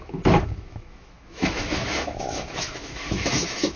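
A sharp knock about half a second in, then rustling and handling noise as a large boxed collectible and its packaging are moved about.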